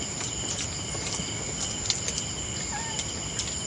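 Night insects trilling steadily at a high pitch, with a few scattered faint clicks.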